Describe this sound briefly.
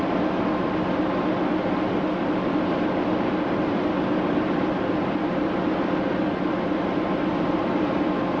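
Reel-fed printing press running, a loud, steady mechanical noise with a constant hum.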